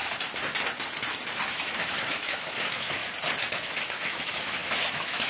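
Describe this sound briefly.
Hail falling hard with rain, pelting the roof overhead and the ground: a dense, steady clatter of countless small impacts that keeps up without a break.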